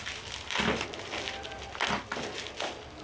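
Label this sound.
bubble wrap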